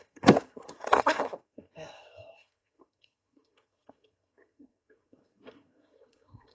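Fabric rustling and handling as a beekeeping jacket and veiled hat are put on: loud crinkling and brushing for the first second and a half, then only faint scattered taps and clicks.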